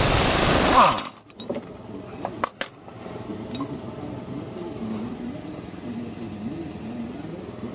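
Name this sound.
impact wrench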